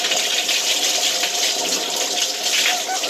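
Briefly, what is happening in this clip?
Shower water running onto a person's soapy head and back during a hair wash.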